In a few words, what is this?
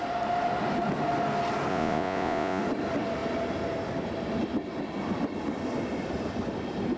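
train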